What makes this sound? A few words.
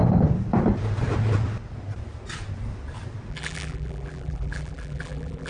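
mallet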